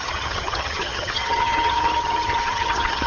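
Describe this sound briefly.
Water pouring in a steady stream from a bamboo spout and splashing onto rocks into a shallow pool.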